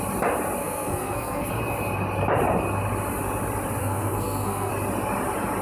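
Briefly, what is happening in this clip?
PET preform injection molding machine running through its cycle.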